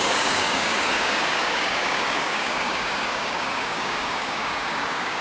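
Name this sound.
road traffic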